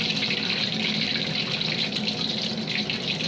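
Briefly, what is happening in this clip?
Hot oil sizzling steadily around chicken burger patties deep-frying in a wok, with a constant fine crackle.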